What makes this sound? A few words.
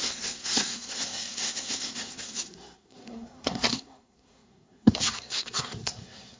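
plastic bag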